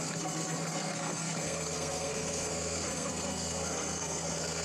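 Power saw running steadily as it cuts through 1-inch DOM steel tubing.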